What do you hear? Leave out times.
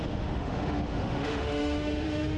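Yamaha DT 200's 195 cc two-stroke single-cylinder engine pulling hard through the gears. Its pitch climbs repeatedly and drops at each upshift.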